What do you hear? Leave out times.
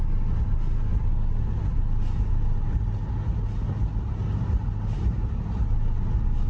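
Infiniti Q50 cruising at highway speed, heard from inside the cabin: a steady low rumble of engine and road noise.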